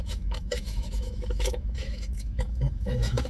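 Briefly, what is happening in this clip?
Someone eating a takeaway meal from a cardboard box: irregular short clicks and scratchy rustles as the box and food are handled, with chewing, over a steady low rumble.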